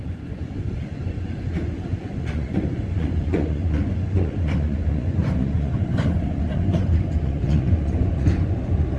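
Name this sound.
train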